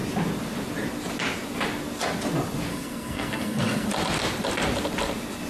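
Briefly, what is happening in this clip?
Footsteps and scattered knocks on a stage floor as an actor moves about the set.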